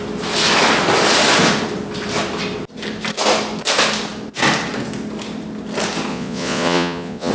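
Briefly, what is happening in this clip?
Plastic wrapping on a foam mattress crinkling and rustling as it is cut and pulled off: several short bursts.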